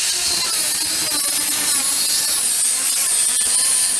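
Angle grinder cutting through a motorcycle's exhaust pipe: a steady high-pitched whine over a harsh grinding hiss, the pitch dipping slightly about halfway through as the disc bites.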